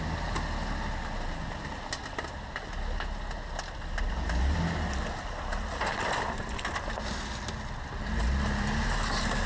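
Jeep Wrangler Unlimited JK's engine running low and steady as it crawls slowly over rough ground, swelling briefly about halfway and again near the end. Tyres crunch over rocks and brush in scattered sharp clicks.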